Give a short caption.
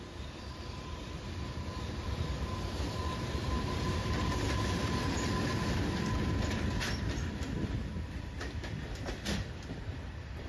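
JR Freight EH500 electric locomotive passing with a freight train.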